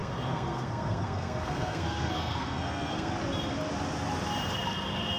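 City road traffic: vehicle engines running close by, a steady even noise.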